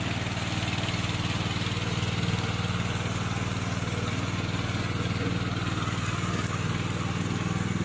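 Yamaha 7.5 hp gasoline engine of a tracked remote-controlled mower running steadily as it drives and cuts through tall dry grass, getting a little louder near the end.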